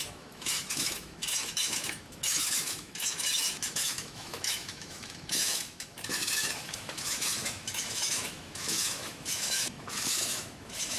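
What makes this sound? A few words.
tree climbing device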